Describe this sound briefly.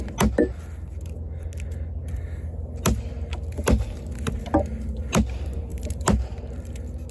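Kobalt 14-inch camp axe, with a 1.25 lb head on a hickory handle, chopping into a log.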